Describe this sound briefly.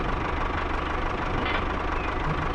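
Tractor engine running steadily with a rough knocking beat, a thin steady whine running through it.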